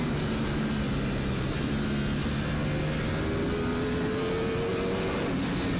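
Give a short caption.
Ducati Panigale V4 motorcycle's V4 engine heard onboard at speed, its pitch rising under throttle and falling off again several times, with heavy wind rush over the bike.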